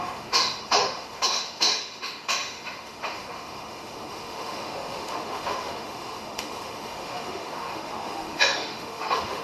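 Electric arc welding on steel C-channel: a steady crackle from the arc. A quick run of sharp metallic knocks comes about half a second in, and two more near the end.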